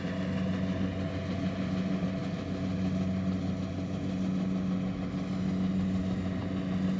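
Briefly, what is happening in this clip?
Kubota DC-70 Plus rice combine harvester running steadily under load as it cuts and threshes rice: a loud, deep engine hum with the whir of its machinery.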